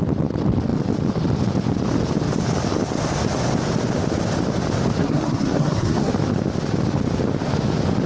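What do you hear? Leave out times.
Steady rumble of a moving vehicle, with wind blowing on the microphone.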